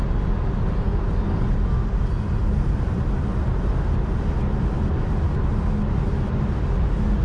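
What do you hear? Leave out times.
Steady tyre and wind roar inside the cabin of a Volkswagen ID.3 electric car cruising at motorway speed, with no engine note.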